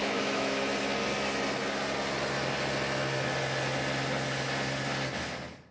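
A steady electric motor hum with a rushing hiss, running evenly and then dying away near the end.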